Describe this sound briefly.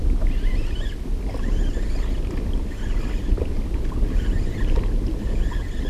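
Water lapping against a kayak's hull, with a steady low rumble of wind on the microphone.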